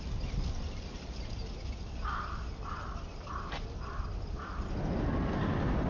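A crow cawing five times in quick, even succession over a constant low background rumble that grows louder just after the calls.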